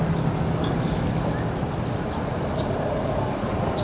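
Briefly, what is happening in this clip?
A steady low engine hum, with a few short, high-pitched ticks scattered over it.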